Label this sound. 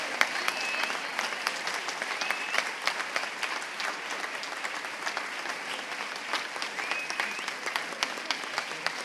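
applause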